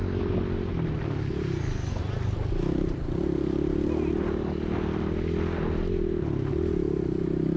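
Motocross dirt bike engine running hard on the track, its note dipping briefly several times as the throttle is rolled off and back on.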